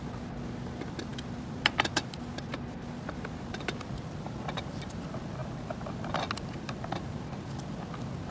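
Size 2 Phillips screwdriver working the screws out of an LED video wall module's back frame: scattered small metallic clicks and ticks, with a quick cluster of three about one and a half seconds in and a short scrape about six seconds in.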